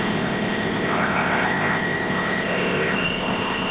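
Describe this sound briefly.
Tornos Deco 2000/10 CNC sliding head lathe running an automatic machining cycle with coolant spraying.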